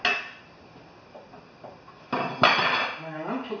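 Metal clanks and clinks as a steel rotary-mower blade and its fittings are handled and fitted back onto the mower: one sharp clank just after the start and two more a little past halfway.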